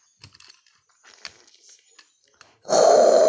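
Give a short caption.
Plastic toy tiger and leopard figurines clicking and tapping against each other in a play fight. Two loud, rough growling roars are made by a child's mouth.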